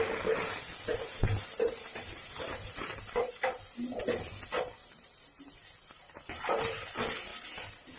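Whole spices and dried red chillies frying in a little hot oil in an aluminium pot, with irregular small pops and crackles. There is one sharper knock about one and a half seconds in, and a ladle stirs the pot near the end.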